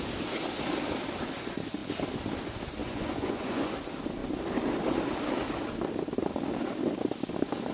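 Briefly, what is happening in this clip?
Wind rushing over a moving microphone, mixed with the hiss of skis sliding over snow, rising and falling in swells.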